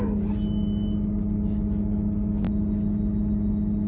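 Steady drone of a Class 158 diesel multiple unit heard from inside the carriage, from its underfloor diesel engine and running gear. There is one sharp click about two and a half seconds in.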